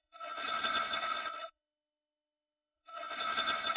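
A telephone ringing twice: two high, rapidly trilling rings, each lasting well over a second, with a silent pause of about the same length between them.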